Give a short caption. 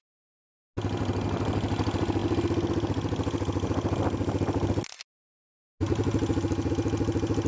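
Yamaha SR single-cylinder four-stroke motorcycle engine running at low speed with a steady thumping pulse, in three stretches broken by two short silences.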